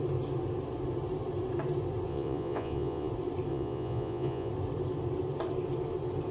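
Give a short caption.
Steady whir and bubbling of cooking at the stove, with food frying in a pot of oil. A few light clicks come from the metal ladle against the pot.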